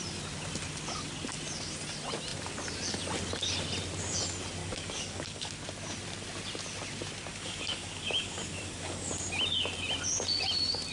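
Small birds chirping and singing, busiest in the second half, over footsteps on a path, the footfalls loudest near the end. A low steady hum runs underneath.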